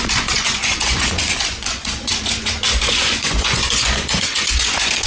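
Yorkshire terriers' claws clicking rapidly and irregularly on a hardwood floor as the dogs move about, with a few soft low thumps underneath.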